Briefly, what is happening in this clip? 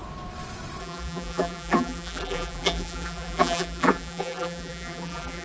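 Chopped onions frying in ghee and oil in a nonstick pan.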